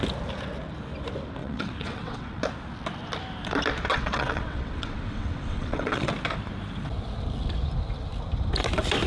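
BMX bike on concrete: tyres rolling, with clusters of sharp clacks and scrapes as the bike lands and its pegs grind a concrete ledge, loudest about three and a half seconds in and again near the end.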